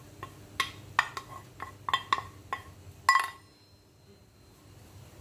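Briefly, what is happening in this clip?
A metal cooking pot and its lid being handled.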